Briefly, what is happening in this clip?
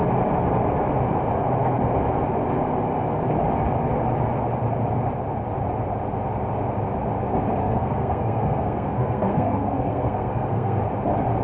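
LDE2100 (060-DA) diesel-electric locomotive heard from inside its cab: the Sulzer diesel engine running steadily with a rumble of wheels on the rails.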